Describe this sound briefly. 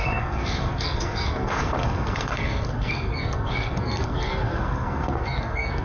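Clicks and knocks of a multimeter and its test leads being picked up, handled and set down, over a steady background hum, with short high chirps recurring throughout.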